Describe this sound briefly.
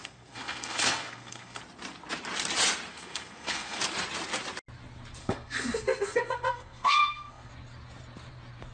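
Newspaper rustling and crackling as a golden retriever grabs and pulls at the pages with its mouth.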